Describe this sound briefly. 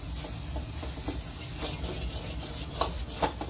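Metal ladle scraping and clinking against a wok as fried rice is stir-fried and tossed, the rice sizzling in the hot pan. Irregular sharp clinks come over a steady low rush.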